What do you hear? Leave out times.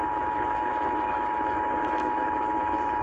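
Emergency Alert System two-tone attention signal, two steady tones sounding together, played through an AM radio's speaker over AM static hiss.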